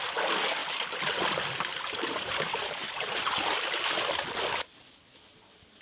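Water splashing in a large aluminium pot as whole deer carcasses are lifted and rinsed in it by hand. The splashing cuts off abruptly about four and a half seconds in, leaving only a quiet background.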